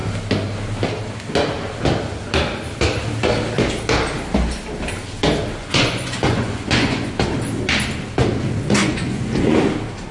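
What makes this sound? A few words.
footsteps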